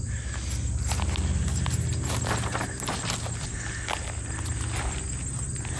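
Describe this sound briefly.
Footsteps walking through grass and dry leaves, with irregular soft crunches and twig snaps, over a steady low hum.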